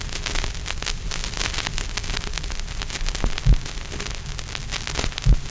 vinyl record noise
quasi